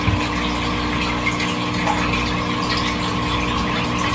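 Aquarium filter running: a steady mechanical hum under water trickling, with a few faint ticks.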